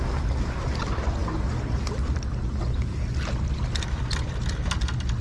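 Spinning reel being cranked in a steady straight retrieve of a shore-jigging lure: light clicks and ticks, with a quick run of them near the end, over a steady low rumble.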